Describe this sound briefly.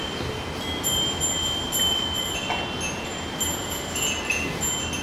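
Small metal bells on feeding water buffaloes' neck cords tinkling irregularly.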